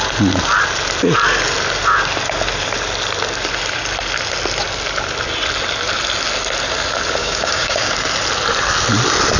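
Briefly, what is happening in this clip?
Marinated ivy gourd pieces frying in hot coconut oil in a non-stick pan.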